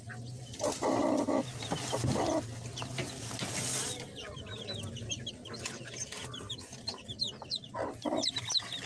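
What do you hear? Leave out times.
Stressed mother hen clucking.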